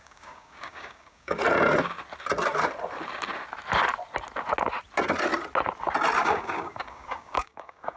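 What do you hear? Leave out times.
Shovel scraping and scooping wet concrete out of a wheelbarrow in repeated, irregular strokes.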